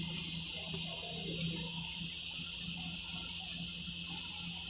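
Sugar paratha sizzling faintly in oil or ghee on a hot tawa: a steady high hiss with a low hum underneath.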